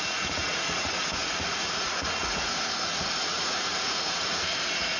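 Shop vacuum running steadily with a whine, pulling air through a hose attached to a hand sanding block as the block is rubbed over a wood board, with a few light knocks.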